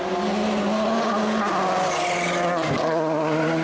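Rally car engine at high revs under hard acceleration, holding a steady note with a short break in it about three seconds in, like a gear change. A brief hiss, typical of tyres scrubbing, comes about two seconds in.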